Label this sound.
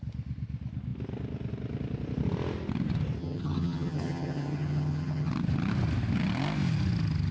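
ATV engine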